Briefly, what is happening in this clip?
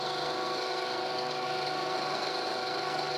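MB 84 hydraulic motor running on its test rig, fed by its hydraulic supply: a steady mechanical hum and whine made of many even tones.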